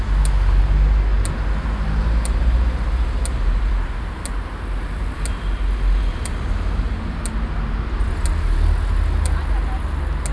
cologne, hansaring, ampelanlage
ampelanlage, signalklicken, verkehr
project: social ambiences/ listen to the people - in & outdoor nearfield recording